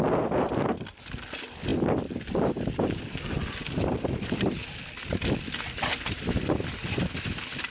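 Mountain bike riding over rock: wind buffeting the microphone in uneven gusts, with many irregular clacks and rattles as the tyres, fork and chain hit ledges and loose stones. The rumble briefly drops off about a second in.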